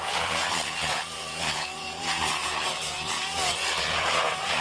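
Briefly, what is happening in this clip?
Electric RC helicopter (Goblin Raw 700 with an Xnova motor) flying aerobatics: a steady motor and drivetrain whine over the whoosh of the main rotor blades, the pitch wavering up and down as the load changes.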